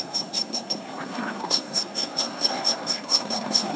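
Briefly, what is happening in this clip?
Insect chirping.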